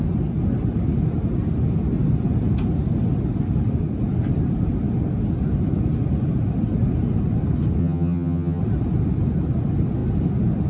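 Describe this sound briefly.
Steady roar of airflow and engines inside an Airbus A380's passenger cabin in cruise, a deep, even noise with a couple of faint clicks.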